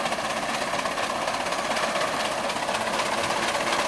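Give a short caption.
Large vintage Aultman Taylor gas tractor engine running hard under load as it pulls a plow, with a fast, even exhaust beat.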